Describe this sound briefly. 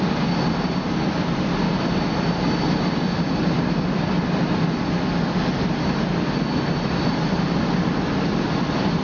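Boeing 787-8's Rolls-Royce Trent 1000 jet engines running with a steady rush and a high whine.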